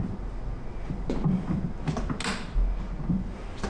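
Click-type torque wrench being pulled to tighten a D16T duralumin stud in a vise to 9 kgf·m: a few short faint clicks from the wrench and fitting, with one sharper click about two and a half seconds in, over a low hum.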